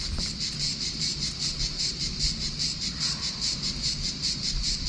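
Cicadas singing in chorus: a steady, rapidly pulsing high buzz.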